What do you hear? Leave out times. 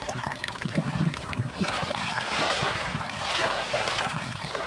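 Choppy lake water lapping and splashing against shoreline rocks in uneven, irregular washes.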